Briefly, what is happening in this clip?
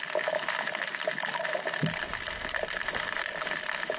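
Underwater reef ambience heard through an action camera's waterproof housing: a steady hiss full of fine crackling clicks.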